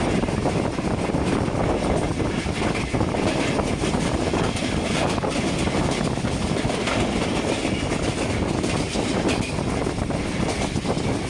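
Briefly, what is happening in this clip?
Passenger train running at high speed, heard from a coach window: a steady rumble of wheels on rail with wind.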